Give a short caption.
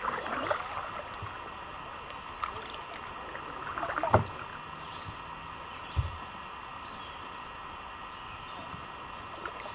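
Kayak paddle strokes dipping and splashing in calm river water, irregular and unhurried.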